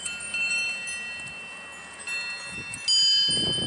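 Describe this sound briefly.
Wind chimes ringing.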